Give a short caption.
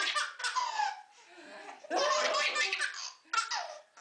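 Baby laughing hard in about five bursts of giggles during a game of peekaboo, with an adult's voice mixed in.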